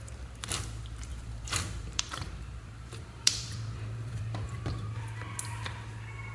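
Clear slime being pressed and smoothed over a bowl of foam beads, giving scattered sticky crackles and pops, the sharpest about halfway through, over a steady low hum.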